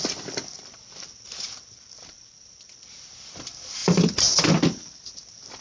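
Rustling and scattered knocks of someone moving about and handling things close to the microphone, with a louder cluster of bumps about four seconds in, over a faint steady high hiss.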